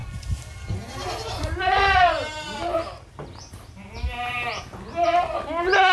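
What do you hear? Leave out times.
Boer goats bleating.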